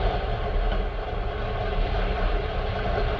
Šlavantai, Lithuania - Metal boat swaying
Dual contact microphone recording of a metal boat swaying in the wind and brushing against bulrush.